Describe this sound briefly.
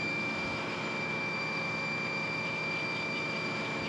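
An engine running steadily under a constant high whine.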